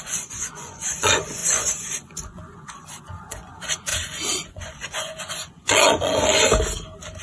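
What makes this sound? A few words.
spatula scraping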